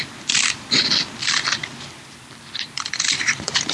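Scissors snipping through a sheet of duct tape: a few faint, short, uneven cuts.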